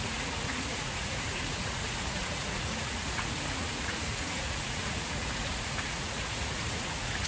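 Tiered park fountain splashing steadily, water falling from its bowls into the basin.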